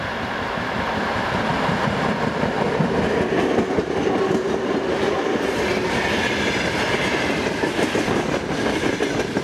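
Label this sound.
freight train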